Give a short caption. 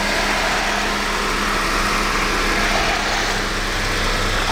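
Car engine idling steadily under a continuous low rumble.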